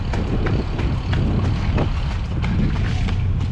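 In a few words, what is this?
footsteps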